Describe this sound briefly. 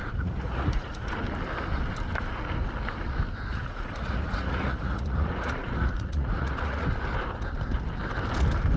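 Mountain bike descending a dirt trail at speed: wind rushing over the camera microphone and tyres running on dirt, with many short clicks and rattles from the bike over bumps.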